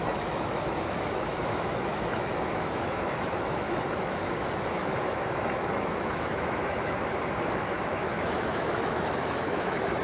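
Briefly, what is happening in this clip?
Mountain stream rushing over a rocky bed: a steady, even rush of water.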